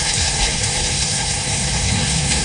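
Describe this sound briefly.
Sliced ginger sizzling gently in hot oil in a pot.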